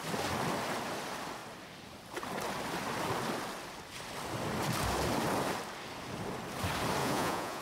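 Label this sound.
waves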